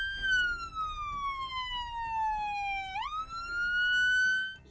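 Police car siren sounding in a wail from the car's front-mounted siren speaker: a high tone that slowly falls, sweeps quickly back up about three seconds in, then cuts off near the end.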